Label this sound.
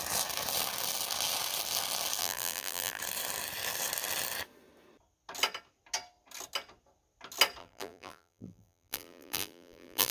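drill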